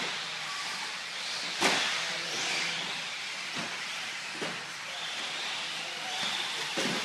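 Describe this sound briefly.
Several electric radio-controlled short-course trucks, among them a Traxxas Slash 4x4, running on a dirt track: a steady high motor whine over tyre hiss, with a few sharp knocks.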